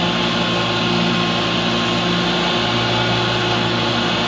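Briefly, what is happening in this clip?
Tractor engine running under load, driving a Path Breaker S4 four-blade swing-arm rotary mower through grass. The result is a steady mechanical drone with a low hum that wavers slightly in pitch.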